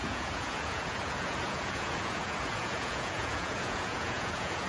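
A steady, even hiss.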